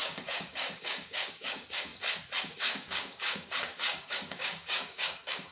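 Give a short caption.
Hand-pump powder sprayer dusting red velvet decorating powder onto a cake.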